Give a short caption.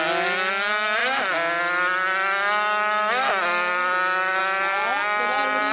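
Two two-stroke racing mopeds launching and accelerating flat out down a drag strip. Their engine pitch climbs in long rising runs and drops sharply at each gear change, four shifts in all.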